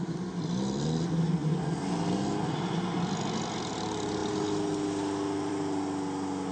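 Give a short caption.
Lada Niva's engine revving up and down in repeated surges as it pushes through deep mud with its wheels churning.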